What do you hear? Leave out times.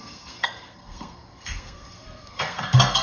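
Wire whisk clinking and scraping against a glass bowl as sliced strawberries are stirred into a cream mixture.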